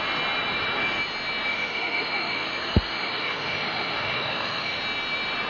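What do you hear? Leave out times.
Jet engines running steadily, a continuous rush with a high turbine whine.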